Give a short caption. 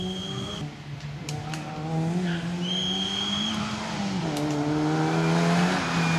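Fiat Cinquecento rally car's small engine revving hard and falling away again and again through gear changes and lifts for the corners.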